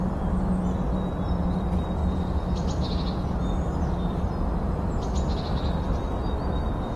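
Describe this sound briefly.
Birds chirping and calling again and again over a steady noisy background with a low hum.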